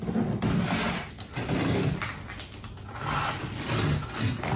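Cardboard boxes being shifted and set down, with a knock about two seconds in, then the scrape of a box cutter slicing through the packing tape on a cardboard box.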